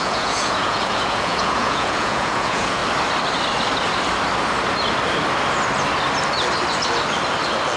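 Steady outdoor background noise: an even rush with faint, scattered high chirps above it.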